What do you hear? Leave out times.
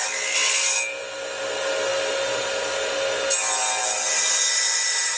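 Small hobby table saw ripping a wooden block: a steady motor whine under loud cutting noise.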